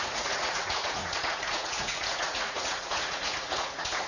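A room full of people clapping, many hands at once in a dense patter.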